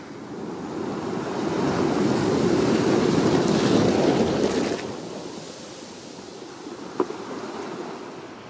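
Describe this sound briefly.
Small waves breaking and washing over a pebble beach.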